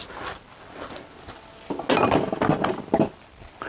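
A few quick metallic knocks and clinks about two to three seconds in, one with a brief ring: square metal tubing for the slab's reinforcement bars being handled and set down.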